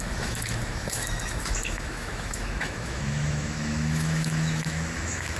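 Footsteps squishing and crunching over wet grass, with scattered short clicks; about halfway through, a low steady hum starts and runs on.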